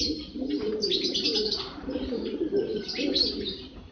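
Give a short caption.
Racing pigeons cooing in repeated low, warbling phrases, with short high bird chirps over them.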